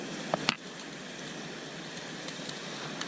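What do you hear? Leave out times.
Sea surf washing over rocks in a steady rush, with a few sharp knocks and clicks from movement close to the camera.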